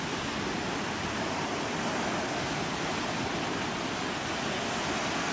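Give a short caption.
Steady, even rushing noise with no distinct gull calls.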